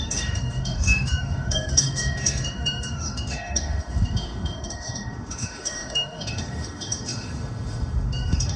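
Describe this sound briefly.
Wind chimes tinkling and ringing throughout, many overlapping metallic tones.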